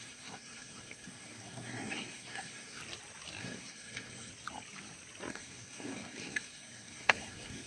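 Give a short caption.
Black wild boars grunting in short, irregular calls.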